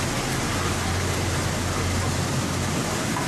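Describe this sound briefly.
Steady hiss of falling sleet and wet snow, with faint, fairly regular light ticking.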